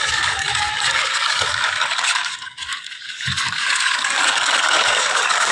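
Small plastic wheels of a baby walker rattling and clattering as it is towed over hard ground, dropping away briefly about halfway through and then picking up again.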